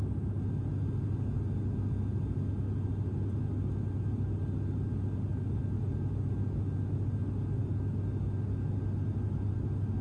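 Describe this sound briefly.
Steady drone of a turboprop airliner in flight, heard inside the cabin: a strong low hum from the engines and propellers with a faint thin tone above it, unchanging throughout.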